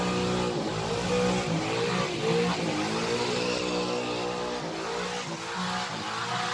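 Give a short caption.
Classic Oldsmobile Cutlass muscle car revving hard while drifting on wet pavement: the engine pitch climbs and is held high, drops.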